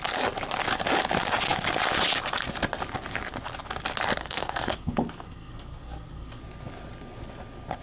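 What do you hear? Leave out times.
Foil trading-card pack wrappers being torn open and crinkled by hand.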